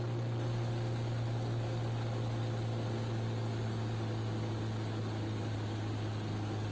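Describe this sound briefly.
Tractor's diesel engine running steadily under road load, heard up close from the tractor itself, with wind and road noise.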